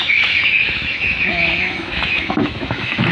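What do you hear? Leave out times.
Live climbing perch (papuyu) handled by hand in a basin of water.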